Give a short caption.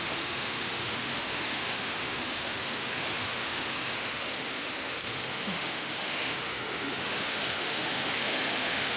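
Fast, turbulent river rushing steadily, a continuous even noise of moving water.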